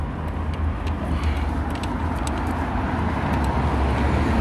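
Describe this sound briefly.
Road traffic on a town street: a steady low rumble of car engines and tyres that grows slowly louder, with faint light ticks over it.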